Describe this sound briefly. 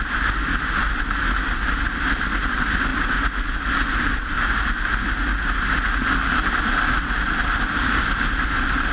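Steady rush of wind and road noise on a camera carried on a moving bike, loud and unchanging throughout.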